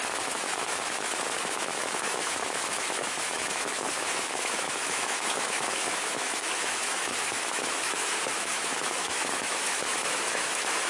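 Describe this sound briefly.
Steady rain falling on wet paving, puddles and foliage.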